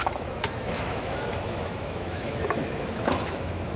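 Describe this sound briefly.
Knife clicking and knocking against a cutting board while a whole ruby fish is slit open and gutted.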